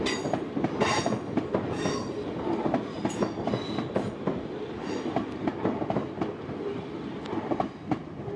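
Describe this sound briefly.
Train wheels running over rail joints and pointwork.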